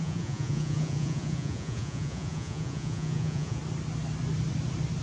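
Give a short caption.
A steady low engine hum, like a motor vehicle running, with no change in pitch.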